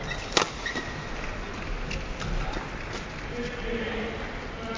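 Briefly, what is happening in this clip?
Badminton rackets striking a shuttlecock in a fast doubles rally: several sharp smacks.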